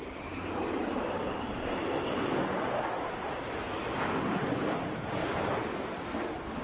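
Avro Vulcan's four Rolls-Royce Olympus turbojets as the bomber flies past close by: a loud, dense jet roar that swells about half a second in and stays loud.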